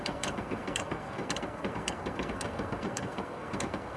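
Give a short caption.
Lug wrench clinking and clicking on the wheel nuts of a VW bus as the wheel is refitted and the nuts are run on.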